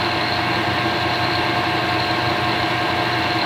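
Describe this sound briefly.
Metal lathe running steadily under power, with a boring bar feeding through a drill-rod bushing to open its bore. A constant hum carries several fixed whining tones from the lathe's drive.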